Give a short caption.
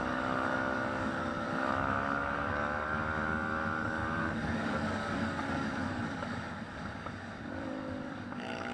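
Pit bike's single-cylinder four-stroke engine under hard acceleration, its pitch climbing through each gear and dropping at every shift, several times over, with wind rushing over the helmet-mounted microphone.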